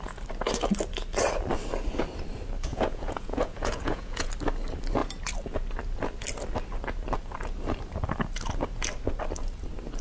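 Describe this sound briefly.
Close-miked biting and chewing of whole shell-on shrimp in chili sauce, a dense, irregular run of crunches and crackles as the shells break between the teeth.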